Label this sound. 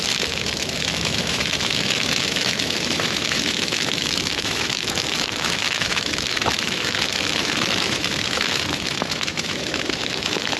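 grass fire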